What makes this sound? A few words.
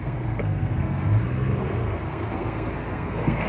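road traffic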